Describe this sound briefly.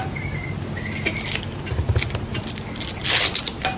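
Clicks and knocks from an air-hose quick coupler and jumper cables being handled on an automotive smoke machine.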